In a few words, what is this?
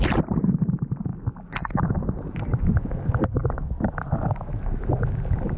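water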